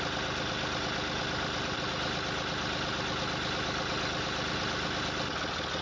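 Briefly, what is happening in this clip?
Compact tractor engine running steadily with an even note.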